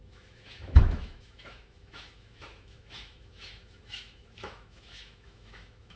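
A single thump about half a second in, followed by a run of light knocks about twice a second.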